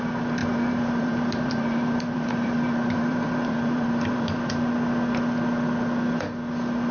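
Incoterm SPD 10/20 computer running just after power-up, its cooling fan and disk drives making a steady electrical hum. Scattered light clicks of its front-panel drive buttons being pressed, with one louder click about six seconds in, after which the hum briefly dips.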